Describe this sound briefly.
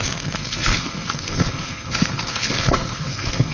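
Hiker's footsteps crunching through dry leaf litter on a forest path, with hiking poles tapping the ground.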